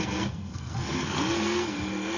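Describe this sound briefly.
Monster truck engine revving hard.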